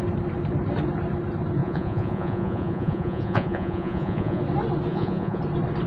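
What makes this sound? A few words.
boat engine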